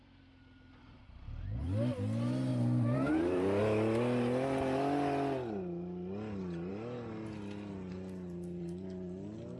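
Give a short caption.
Off-road 4x4 engine revving hard under load in two long pushes, the revs surging and wavering as the wheels spin and throw dirt.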